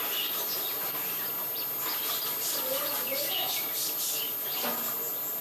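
Small birds chirping: short, high chirps scattered over a steady background hiss.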